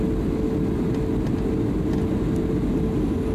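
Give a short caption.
Airbus A320neo cabin noise in flight: a steady rush of airflow and jet engine noise.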